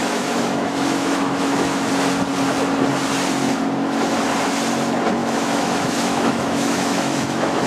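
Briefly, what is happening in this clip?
Four-stroke outboard motor of a small open boat running steadily under way, its drone holding several steady tones. Over it, water rushes along the hull and wind gusts on the microphone.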